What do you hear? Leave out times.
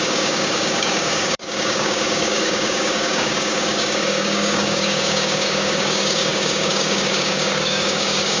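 Crane truck's engine running steadily under the lifting work.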